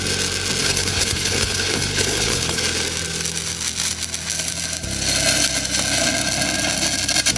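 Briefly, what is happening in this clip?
Shielded metal arc welding with a 1/8-inch E6010 stick electrode at 70 amps DCEP, running the root pass on schedule 40 steel pipe: a steady, crackling arc.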